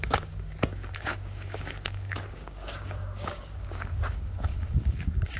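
Footsteps of hard-soled dress shoes on dry, loose gravel and dirt, at a steady walking pace of about two steps a second.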